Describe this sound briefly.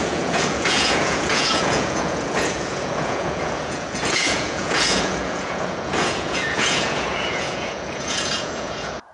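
Tank wagons of a freight train rolling past: a steady rail rumble with wheels knocking over the rail joints in an irregular clatter.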